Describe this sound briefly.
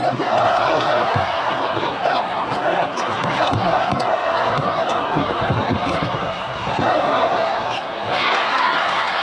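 Game sound from a basketball game in a gym: a basketball bouncing on the hardwood court again and again, over a steady background of crowd and player voices.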